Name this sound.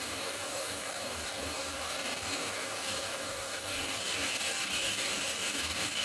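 lathe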